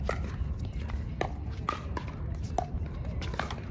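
Pickleball paddles hitting the ball back and forth in a rally: five sharp pops about half a second to a second apart, over a low rumble.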